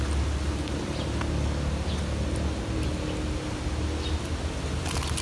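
Wind buffeting the microphone as a steady low rumble, with a quick run of sharp clicks and knocks about four and a half seconds in.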